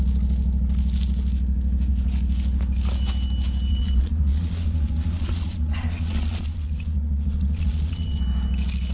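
Ventrac 4500P tractor engine idling steadily. Its short high beep comes about every five seconds, a warning that the engine rpm is too low. Steel chain links clink and rattle as the chain is wrapped around the stems.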